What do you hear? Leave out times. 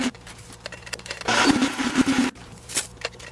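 Mini metal lathe taper-turning a mild steel bar.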